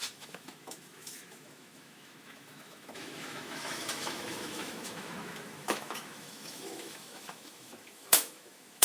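A chalk line snapped against OSB wall sheathing: two sharp slaps about two-thirds of a second apart near the end, the loudest sounds here. Before them come quieter clicks and rustling as the line is strung out along the wall.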